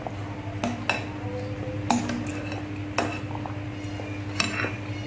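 Metal spoon clinking and scraping against a glass bowl while scooping, a handful of light clinks spaced about a second apart, over a faint steady hum.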